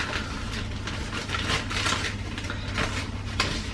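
Plastic bag of fresh mint rustling as leaves are picked out of it, faint, with many small irregular crackles over a steady low hum.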